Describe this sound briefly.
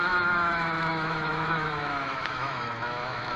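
Racing kart engine heard from on board, running hard with its pitch rising and falling again and again as the kart accelerates out of corners and backs off into them.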